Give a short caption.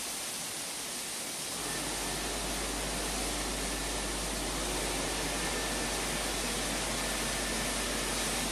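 Risense CC-690 tunnel car wash machine running: spinning brushes scrubbing a car under water spray, a loud steady rushing noise.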